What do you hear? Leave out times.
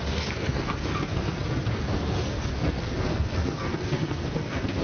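Freight cars of a Norfolk Southern mixed freight train, covered hoppers and tank cars, rolling past close by: steel wheels clattering on the rails in a loud, steady noise.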